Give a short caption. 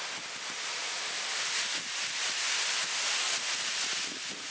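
Thunderstorm squall: strong wind gusting through trees and buffeting the microphone, with heavy rain.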